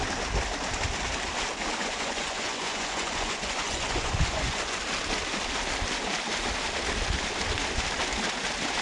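Steady rushing noise with irregular low rumbles: wind buffeting the microphone.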